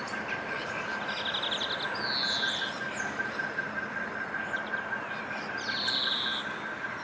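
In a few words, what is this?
songbird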